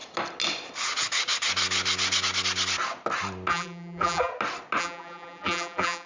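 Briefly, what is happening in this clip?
Small hardwood blocks rubbed back and forth by hand on a flat sheet of sandpaper, sanding the pieces and rounding their corners.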